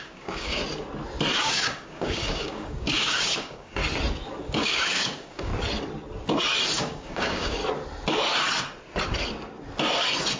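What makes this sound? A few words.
hand plane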